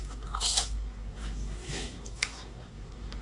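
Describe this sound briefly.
Close-up chewing and crunching of breaded fried fish and crinkle-cut fries.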